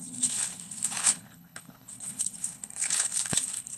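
Crinkling and rustling of a thin heat-transfer foil sheet and paper as they are handled and peeled off cardstock. There is a short stretch near the start, then steadier crinkling from about halfway through.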